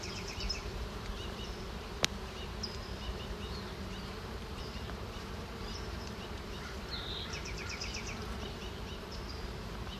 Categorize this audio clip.
Soundscapes > Nature